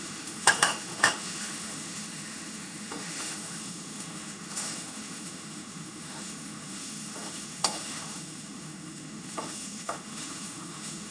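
A wooden spoon stirring cooked macaroni through a tomato and onion sauce in a nonstick frying pan, over a steady sizzle of the sauce frying. The spoon knocks sharply against the pan twice about a second in, and a few more times later.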